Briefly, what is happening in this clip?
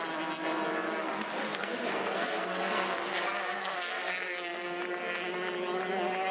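Formula 350 racing boats' two-stroke outboard engines running at high revs, several at once, their pitch rising and falling as they pass and turn.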